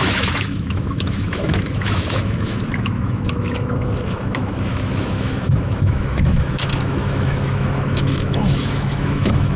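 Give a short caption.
Steady low hum and water noise aboard a bass boat.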